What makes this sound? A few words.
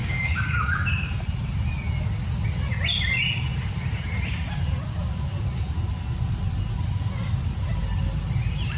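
bird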